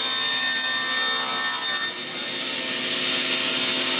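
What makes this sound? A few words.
panel saw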